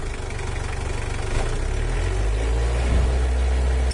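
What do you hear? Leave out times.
Mitsubishi L300's 4D56 four-cylinder diesel idling steadily while its injection pump is being adjusted to make the throttle response snappier.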